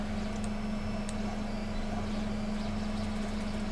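Steady low electrical or mechanical hum of the room, with two faint clicks about half a second and just over a second in.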